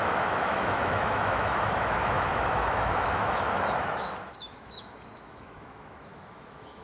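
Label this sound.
bird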